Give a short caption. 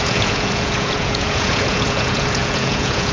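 A swollen, muddy river in flood, rushing steadily past.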